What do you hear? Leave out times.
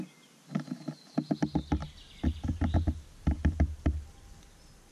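Great tit pecking and hopping about a wooden seed feeder full of sunflower seeds: sharp taps and knocks on the wood.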